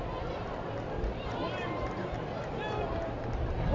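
Stadium crowd murmur, with a few faint distant shouts in the second half.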